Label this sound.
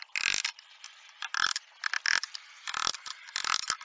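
hammer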